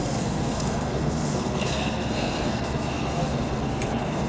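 Steady low engine rumble on a ferry's vehicle deck as vintage air-cooled Volkswagen split-window buses drive off. One sharp click comes near the end.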